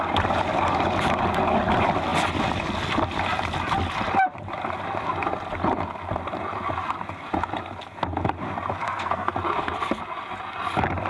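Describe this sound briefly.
Mountain bike rolling down a wet, muddy trail: the knobby tyres hissing and splashing on the wet ground and the frame knocking and rattling over the bumps, picked up by a camera mounted on the frame. A few separate knocks as it sets off.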